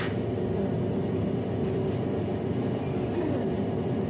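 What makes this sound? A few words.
plastic bag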